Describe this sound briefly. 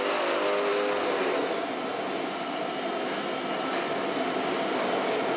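Vacuum cleaner motor running steadily: an even rush of air with a constant hum.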